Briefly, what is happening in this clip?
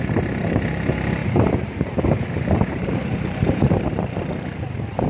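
Motorized tricycle's small engine running as it drives through heavy rain, with a steady hiss of rain and wet tyres and irregular taps of raindrops striking the sidecar's plastic curtain and roof.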